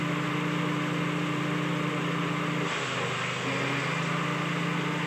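Small single-cylinder petrol engine running a six-blade grass chopper at a steady speed. About three seconds in its note dips and wavers for about a second, then comes back to the same pitch.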